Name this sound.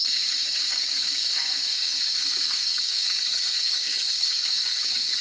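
insects and fire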